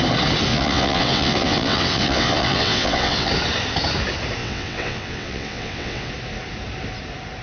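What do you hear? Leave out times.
Japanese level-crossing warning bell ringing in a steady repeating 'kan-kan' while a train approaches and passes.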